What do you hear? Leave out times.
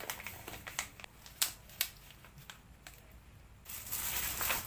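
Plastic packaging crinkling and rustling as a lip tint is worked into a plastic pouch and the pouch is pushed into a plastic bubble mailer. Short crackles and taps come first.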